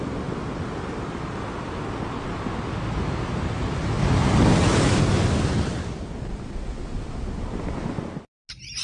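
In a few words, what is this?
lorikeet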